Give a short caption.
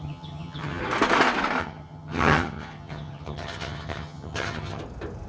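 Knocks and clatter as a Coleman two-burner propane stove is handled and its lid and windscreen flaps are opened on a wooden picnic table.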